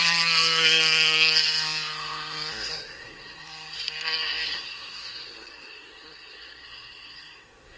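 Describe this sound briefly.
Evolution gas (petrol) engine of a radio-controlled model airplane droning in flight.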